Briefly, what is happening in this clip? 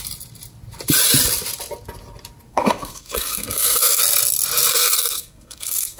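Small beads rattling and sliding around inside a tin box and pouring out into a glass dish, with clinks of the tin.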